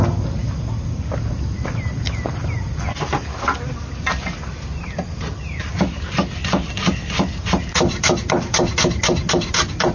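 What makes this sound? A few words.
knife chopping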